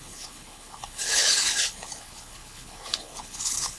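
Steel lens spanner tips scraping and rubbing against a tight brass retaining ring as it is worked loose: a few short scrapes, the loudest about a second in, with a light click about three seconds in.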